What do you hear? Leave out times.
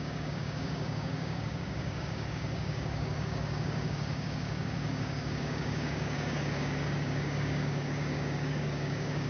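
Cummins ISX15 diesel engine of a Kenworth T800 tractor-trailer running steadily at an even engine speed.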